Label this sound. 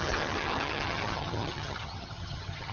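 ocean waves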